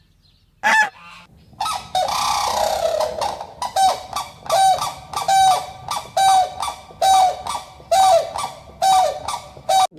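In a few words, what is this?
goose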